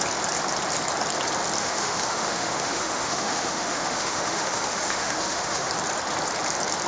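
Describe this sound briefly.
Steady rain falling on leaves and undergrowth.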